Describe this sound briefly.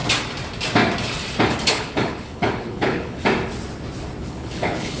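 Kitchen clatter.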